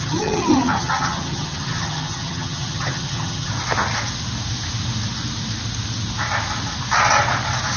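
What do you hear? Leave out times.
Horses being hand-fed treats at a gate, heard quietly over a steady low hum.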